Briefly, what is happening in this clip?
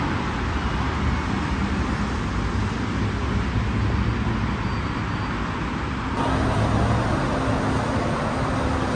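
Steady city road-traffic noise, a continuous rumble and hiss of passing vehicles.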